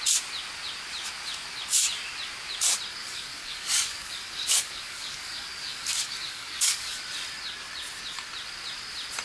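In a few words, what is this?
taps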